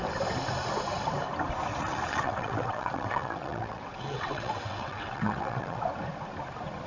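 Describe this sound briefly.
Underwater ambience heard through a GoPro housing resting on the seabed: a steady muffled hiss, with scuba divers' exhaled regulator bubbles burbling up in short bursts several times.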